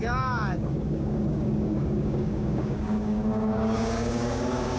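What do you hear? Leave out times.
BMW E46 M3's S54 straight-six heard from inside the cabin while driving.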